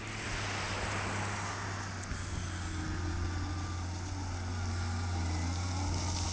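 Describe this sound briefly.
John Deere 329D compact track loader's diesel engine running under way, its pitch rising and falling as it is throttled and steered.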